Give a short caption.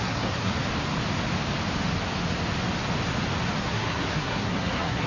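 Waterfall rushing steadily: an unbroken, even wash of falling water.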